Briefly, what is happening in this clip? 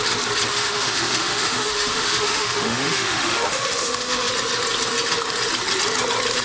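A 3 horsepower electric motor driving a large meat grinder, running steadily as it grinds raw pork.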